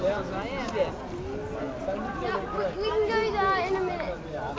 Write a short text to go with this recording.
ancient amphitheatre on a sunday afternoon